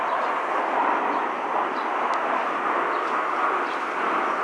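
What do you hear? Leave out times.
Steady distant roar of Blue Angels jet aircraft, with a few short bird chirps over it.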